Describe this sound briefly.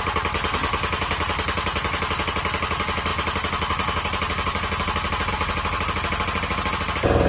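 A motor-driven shop machine running steadily and loudly with a fast, fine rattle.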